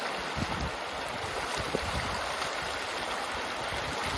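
Fast river current rushing past, with gusts of wind buffeting the microphone in low, irregular thumps.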